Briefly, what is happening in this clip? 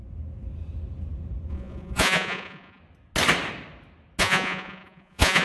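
Ruger 10/22 semi-automatic .22 LR rifle firing CCI Mini-Mag 36-grain hollow-points.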